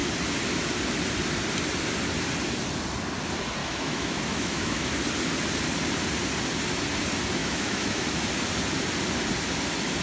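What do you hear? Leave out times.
Steady, loud rush of whitewater pouring over a low-head river dam and churning below the weir.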